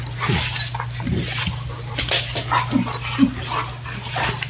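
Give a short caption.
Two dogs play-biting, a puppy mouthing an older dog's head and neck: scattered soft clicks from mouths and teeth and a few brief low grunts. A steady low hum runs underneath.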